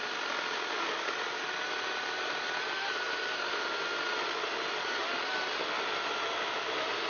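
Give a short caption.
Echo DCS-5000 56V battery chainsaw with an 18-inch bar running steadily under load as its chain cuts down through a large log: a steady electric motor whine over the chain's cutting noise, its pitch dipping briefly a few times.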